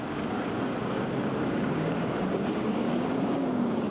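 Fire truck's engine running as the truck pulls out of the station garage, a steady low drone with its pitch rising a little and falling back near the end.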